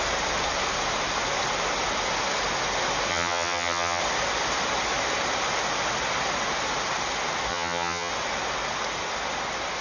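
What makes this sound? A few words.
rain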